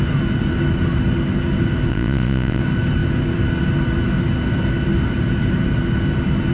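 Steady drone of a Boeing 737-700's CFM56-7B engines at idle, heard inside the cabin over the wing, with several steady tones over the hiss of cabin air.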